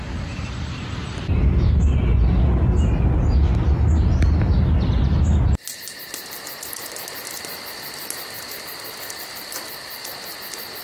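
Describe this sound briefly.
Outdoor nature ambience with scattered bird chirps.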